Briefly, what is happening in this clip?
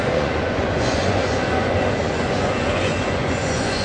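BNSF freight train rolling past: a steady rumble of cars on the rails, with short high-pitched wheel squeals now and then.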